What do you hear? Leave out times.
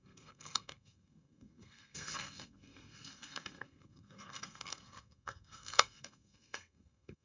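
Sticker sheet being handled and peeled: irregular papery rustling and tearing sounds with many small sharp clicks as stickers come off their backing.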